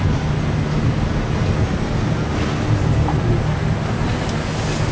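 Motor yacht's engines idling, a steady low drone.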